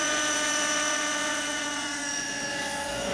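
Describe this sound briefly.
Align T-Rex 600N RC helicopter in flight: its OS 50 Hyper two-stroke nitro engine and rotors running with a steady, high-pitched whine.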